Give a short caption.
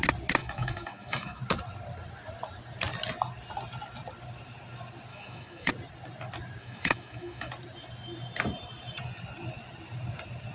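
Typing on a computer keyboard.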